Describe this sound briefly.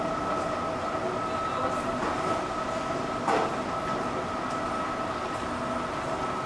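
Escalator drive running with a steady two-tone electric whine.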